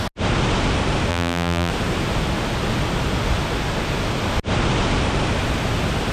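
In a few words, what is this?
waterfall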